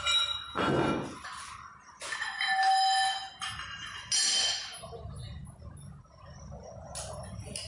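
Small metal change plates and a collar clinking and ringing against a barbell's steel sleeve as plates are stripped off and slid on, a run of separate clanks, some ringing for up to a second.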